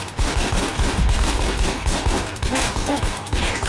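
Rapid automatic gunfire, about six shots a second, as a foam dart blaster is fired, with a few falling whistle-like tones near the end.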